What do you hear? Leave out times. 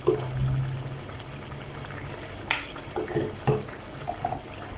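A large aluminium pot of fumbwa stew bubbling at a simmer.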